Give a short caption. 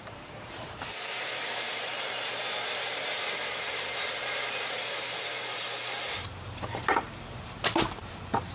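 Homemade wooden bandsaw mill cutting a log, with a steady hiss of the blade in the wood.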